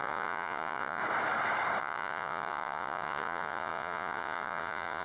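Radial engines of a three-engined Junkers Ju 52/3m running hard as it flies low past, a steady loud roar that cuts off suddenly at the end.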